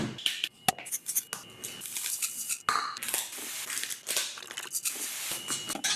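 A quick run of kitchen prep sounds: packaging crinkling as a baking bag is torn open, sharp knocks on the counter, and a thick brownie mixture being worked in a plastic mixing bowl.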